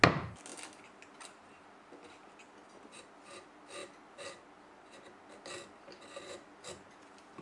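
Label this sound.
chisel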